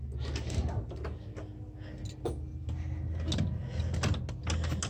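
A sliding patio door and its screen being opened by hand, with several clicks and knocks from the latch and frame in the second half.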